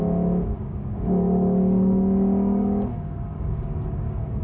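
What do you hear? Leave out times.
Lexus GS 350's V6 through a Borla S-Type axle-back exhaust, heard from inside the cabin while driving at about 3,000 rpm in Sport mode: a steady exhaust tone over road rumble. It swells louder with each press of the throttle.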